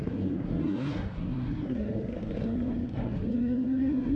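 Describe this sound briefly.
Dirt bike engine being ridden hard on a trail.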